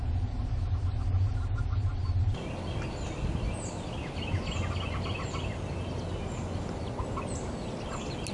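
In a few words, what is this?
birds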